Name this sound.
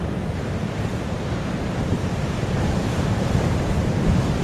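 ocean surf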